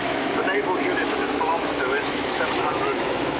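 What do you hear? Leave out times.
Royal Navy Merlin HM1 helicopter flying close by: a loud, steady noise of its three turboshaft engines and rotors.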